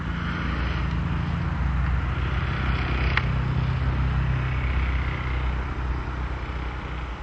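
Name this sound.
vehicle engine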